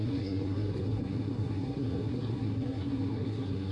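A steady low machine hum with a rumble, holding constant without changes.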